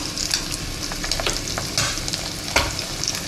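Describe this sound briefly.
Eggs frying in oil in a nonstick pan, a steady sizzle with scattered sharp taps of a spatula against the pan.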